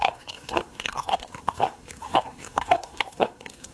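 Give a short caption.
Close-miked chewing of raw sliced spoon worm (gaebul), with a steady run of quick, wet, crunchy bites.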